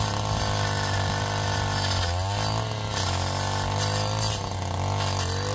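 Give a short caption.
Vehicle engine running steadily with a strong low hum.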